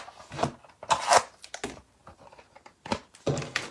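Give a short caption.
Topps Chrome hanger box of trading cards being opened by hand: irregular crinkling and tearing of the packaging.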